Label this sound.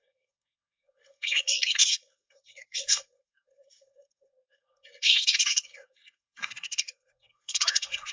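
budgerigar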